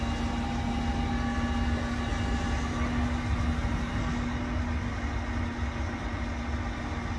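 A heavy work truck's engine idling steadily, with a low rumble and a constant hum.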